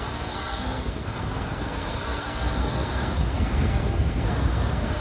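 Yamaha Ténéré 250's single-cylinder engine running steadily under way on a dirt road, with heavy wind rumble on the camera's microphone. The sound grows louder over the last few seconds as the bike picks up.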